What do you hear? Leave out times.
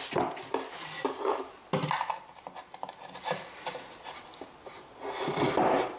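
Knocks, taps and wood-on-wood rubbing as a plywood trammel board carrying a palm router is handled and set down over a centre nail on a plywood blank.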